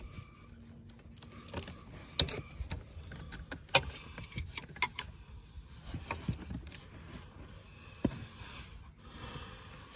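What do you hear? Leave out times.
Scattered clicks, taps and light metallic clinks of hands and a screwdriver working at the wiring connectors and motor under a power car seat, over a steady low rumble.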